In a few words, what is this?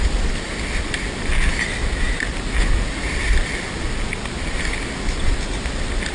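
footsteps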